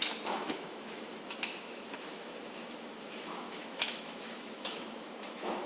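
Light clicks and rustling as the banana plugs of voltage test leads are pushed into panel sockets and the leads are handled, with the sharpest click about four seconds in.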